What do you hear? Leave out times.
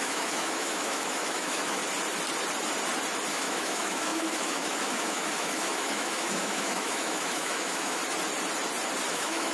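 Steady, even hiss of background noise.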